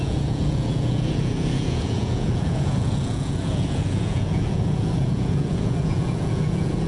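Steady low engine rumble of traffic on a busy market street.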